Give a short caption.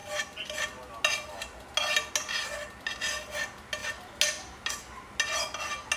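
A spoon scraping and clinking against a nonstick frying pan and a saucepan as sautéed onions are scraped into gravy and stirred: a steady run of quick, irregular clicks and scrapes.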